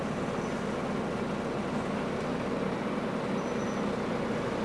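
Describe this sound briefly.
Cabin sound inside a Scania N94UA articulated city bus: the diesel engine runs with a steady drone while the bus rolls slowly.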